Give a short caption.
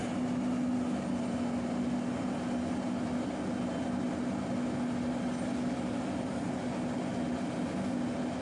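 Rollback tow truck's engine running with its hydraulics engaged, a steady loud mechanical hum as the flatbed tilts and slides back toward the road.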